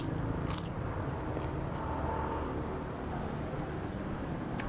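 Steady rumble of road traffic, with a few sharp crunches of a mouthful of sand-fried kerupuk crackers being chewed.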